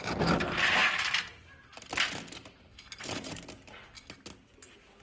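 Plastic scoop digging into a bin of dry pet-food kibble: a rushing rattle for about a second, a sharp clatter about one and a half seconds in, then small clicks and ticks as the pieces shift in the scoop.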